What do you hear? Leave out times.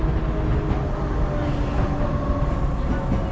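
Hakone Tozan Railway train running, heard from on board: a steady rumble of wheels on the rails.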